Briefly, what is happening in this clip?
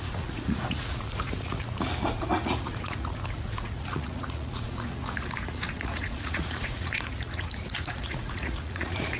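Two cats lapping water from drinking glasses: faint, irregular wet ticks of their tongues flicking into the water.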